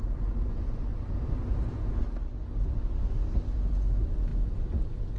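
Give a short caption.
Road noise inside a moving car on a wet road: a steady low rumble of engine and tyres.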